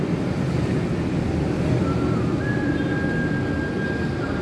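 Steady low mechanical rumble, with a thin high whistle-like tone held for about two seconds past the middle.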